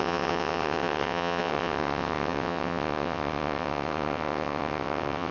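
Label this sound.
paramotor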